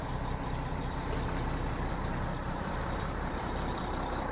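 Diesel engine of a 1991 Mack fire engine running steadily, heard from inside the cab, with an even low-pitched note and no change in speed.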